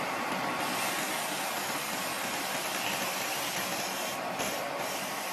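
Drill press running steadily with a Forstner bit boring into wood, the motor's hum mixed with the bit cutting.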